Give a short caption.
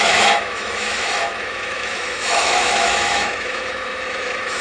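A turning tool cutting a small wooden piece spinning on a lathe: a scraping, hissing cut in several passes with short pauses between them, the later passes shorter and quieter, over the lathe's faint running.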